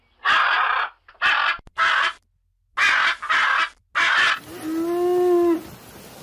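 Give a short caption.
Macaws squawking.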